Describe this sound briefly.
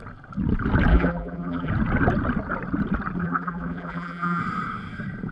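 Scuba diver's regulator breathing underwater, heard through the camera's waterproof housing.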